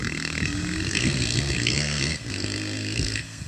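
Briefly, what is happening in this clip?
Sherco enduro motorcycle engine being ridden hard, its pitch rising and falling as the throttle opens and closes.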